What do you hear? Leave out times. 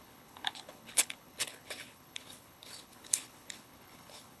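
Scattered light clicks and short rustles of hands handling the plastic nail-tip display wheel and nail polish bottles.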